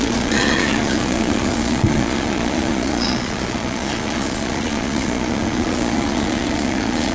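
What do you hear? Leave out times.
Low steady hum of a home oxygen concentrator.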